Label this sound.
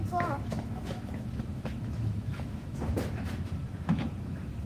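children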